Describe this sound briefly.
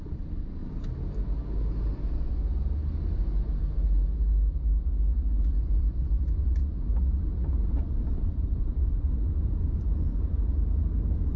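Car driving on the road.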